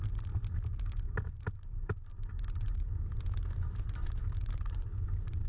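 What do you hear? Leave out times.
Wind buffeting the microphone of a mast-mounted camera on a small sailing dinghy under way, a steady low rumble with a few sharp knocks.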